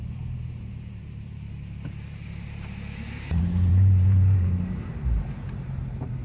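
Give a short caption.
1998 Toyota Aristo's twin-turbo 2JZ inline-six heard from inside the cabin.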